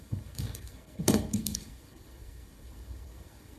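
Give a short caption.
A cat playing with a pencil on a carpet.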